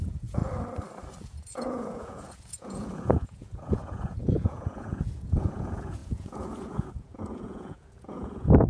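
Small Lhasa Apso dog growling in a string of short growls, about one a second. A louder thump near the end.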